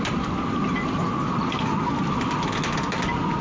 Ved Fjorden, Struer, Dänemark - singing ropes marina Struer
The singing of the ropes of the sailboats in the marina of Struer in the strong wind
iPhone 11 ambeo binaural sennheiser
Danmark, 26 August 2021, ~21:00